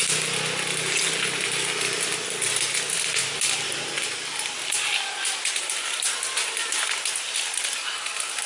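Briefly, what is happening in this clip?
Small wood fire crackling under a cooking pot, with irregular sharp pops and snaps.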